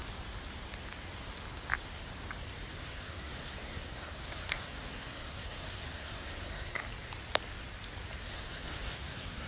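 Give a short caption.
Steady rain falling, an even hiss. Now and then a single louder drop ticks close by.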